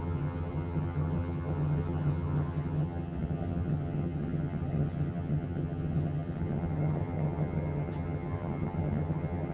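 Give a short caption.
Jet airliner cabin noise in cruise: a steady, even low rush.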